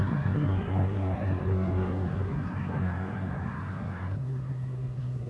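An engine running at a steady speed, slowly growing fainter. About four seconds in, the higher noise drops away and only a single low drone is left.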